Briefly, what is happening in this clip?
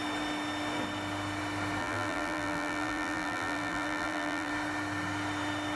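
CNC router's electric spindle running at a steady whine while its bit engraves lines into a wooden board, with the hiss of the cut mixed in. A low hum swells and fades a few times as the machine moves.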